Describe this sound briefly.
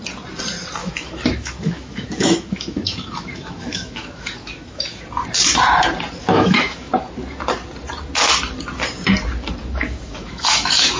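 Two people eating pani puri fast: crisp fried puris cracked and crunched, wet mouthfuls slurped and chewed, with occasional clinks of steel bowls. The sounds come in quick, irregular bursts.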